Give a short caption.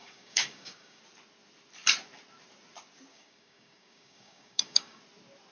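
A few faint clicks and scratchy rustles.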